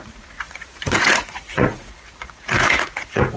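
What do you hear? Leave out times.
A deck of tarot cards shuffled by hand: about six short, sharp bursts of cards slapping and riffling together, with brief pauses between them.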